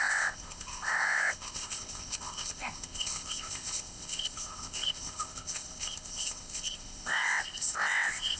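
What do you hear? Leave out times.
Crows cawing again and again in irregular runs of short, harsh calls, some bouts quick and clipped, others slower with longer calls.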